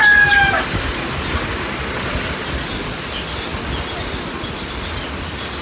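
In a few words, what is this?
rooster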